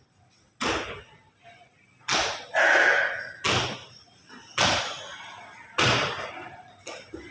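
Shoes landing on a bare concrete floor as a girl jumps along a line of cones in a netball footwork drill: a series of sharp, echoing thuds, about one a second.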